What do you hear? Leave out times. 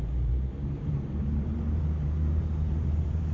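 Yamaha outboard motor running with the boat under way, a steady engine drone over wind and water hiss. The engine note jumps to a different pitch abruptly a few times.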